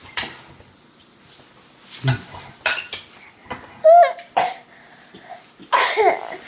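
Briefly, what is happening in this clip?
A toddler's hands knocking and slapping on a plastic high-chair tray in scattered sharp clicks.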